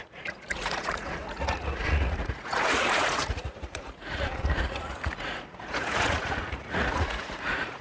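Seawater splashing and sloshing as people wade through it, with surges of surf washing through about three seconds in and again near six seconds.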